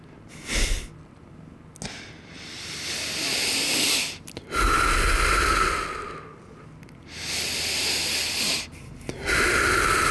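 A man breathing slowly and deeply close to a microphone: a short puff about half a second in, then two long breaths in and out, each breath out louder than the breath in.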